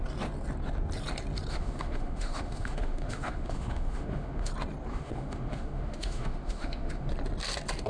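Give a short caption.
Shaved ice being bitten and chewed: a continuous run of crisp crunches and crackles.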